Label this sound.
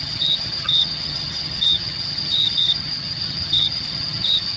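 chirping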